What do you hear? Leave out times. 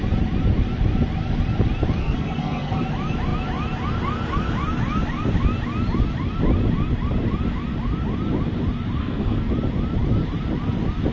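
Wind buffeting the microphone over the distant running of Leeboy 985 motor graders' diesel engines.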